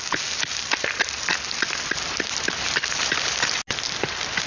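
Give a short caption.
Knife chopping red chillies and garlic in a coconut-shell bowl.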